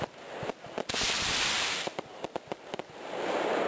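Black-powder firework rockets being test-fired: a sharp hissing rush about a second in that lasts about a second, then a lower rushing sound that builds near the end, with scattered sharp crackles and pops throughout.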